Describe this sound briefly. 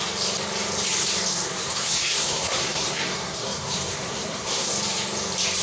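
Water pouring and splashing over a person washing in a small tiled bathroom, with several louder surges over a steady low hum.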